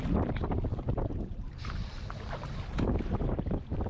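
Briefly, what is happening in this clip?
Wind buffeting the microphone in a heavy low rumble, over water splashing and sloshing around a sea kayak.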